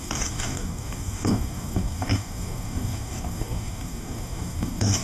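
A clear plastic container handled over a tile floor: light plastic clicks and knocks, the sharpest about one and a half seconds in, again a little later, and once more near the end.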